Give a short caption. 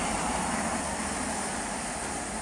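Intermodal container freight train passing through a station, its wagons rumbling past on the rails.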